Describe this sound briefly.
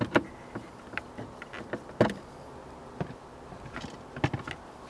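Irregular small clicks and knocks of a hand screwdriver and plastic interior door trim being handled and pressed into place on a pickup's door panel, a few sharper snaps among them.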